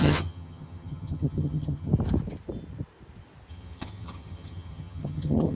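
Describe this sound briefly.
Metallic clinks, knocks and scrapes of hand work on a golf cart wheel as the new aluminum wheel goes onto the hub and its lug nuts are fitted, coming in separate bursts of clatter.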